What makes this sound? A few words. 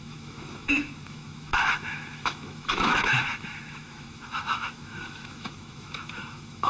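knocks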